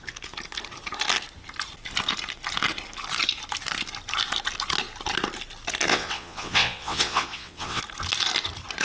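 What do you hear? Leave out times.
Siberian husky eating and licking from a stainless steel bowl of water: a fast, irregular run of wet chewing, lapping and crunching clicks.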